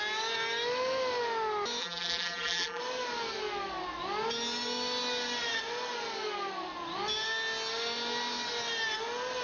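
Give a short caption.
A few faint clicks.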